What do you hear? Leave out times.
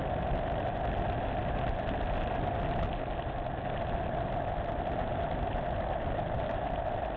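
Motorcycle engine and road noise heard from the bike itself while riding at steady road speed: a loud, unbroken drone.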